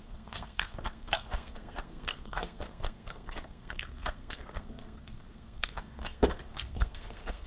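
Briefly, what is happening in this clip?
Close-miked chewing and biting of spicy mutton curry and rice eaten by hand: an uneven, continuous run of many small sharp wet clicks, with a faint steady hum underneath.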